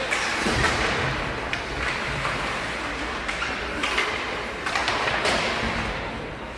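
Ice hockey play in a rink: skate blades scraping the ice under a steady noisy wash, with several sharp clacks and thuds of sticks and puck scattered through.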